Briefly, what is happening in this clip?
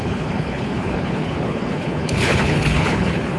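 Inside a moving city transit bus: steady engine drone and road noise, the engine note shifting as the bus changes speed, with occasional rattles and knocks from the body.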